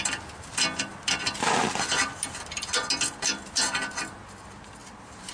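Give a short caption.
The rusted stub of an exhaust pipe being twisted and pried with locking pliers where it meets the catalytic converter: irregular metal scraping, clicks and short squeals as the slit pipe is worked loose.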